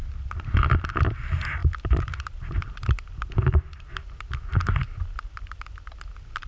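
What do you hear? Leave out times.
Wind rumbling on the microphone of a walking camera, with irregular footsteps and small clicks on the trail.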